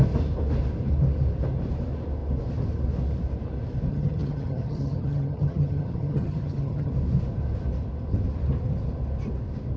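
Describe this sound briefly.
Passenger train running, heard from inside the carriage: a steady rumble of the wheels on the track.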